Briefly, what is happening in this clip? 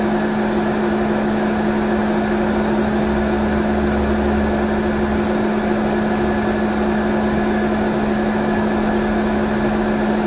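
Trolleybus heard from inside the cabin: a steady electrical hum with a couple of held tones from its motor and electrical equipment.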